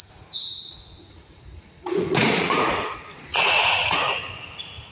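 Badminton rally: several sharp smacks of rackets striking the shuttlecock, roughly every half second to second, with short high squeaks of court shoes on the floor.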